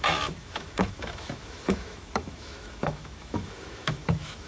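Footsteps climbing stairs: irregular knocks about twice a second, with a brief rustle near the start.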